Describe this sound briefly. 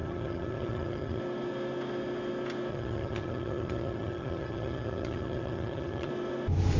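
A steady hum of several even tones over a light hiss.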